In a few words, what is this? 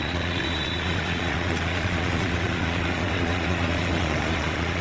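backhoe loader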